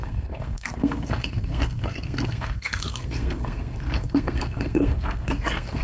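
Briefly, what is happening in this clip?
Close-miked chewing of a full mouthful of food, a dense run of small irregular crackles and clicks, with a few sharper ticks now and then.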